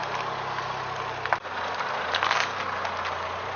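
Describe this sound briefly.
Car engine idling as the car creeps over gravel, with a few sharp crunches and cracks as small objects are crushed under a front tyre. The sound breaks off briefly several times where the clips are cut together.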